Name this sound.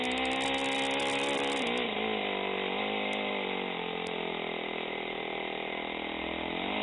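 model engine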